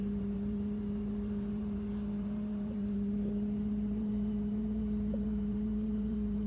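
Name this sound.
truck engine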